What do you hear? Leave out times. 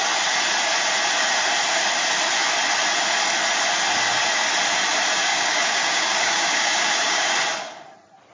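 Hair dryer switched on, running steadily with a loud rush of air and a whining motor.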